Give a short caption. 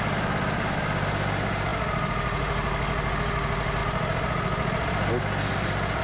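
Wood-Mizer LT35 hydraulic sawmill's engine running steadily at idle.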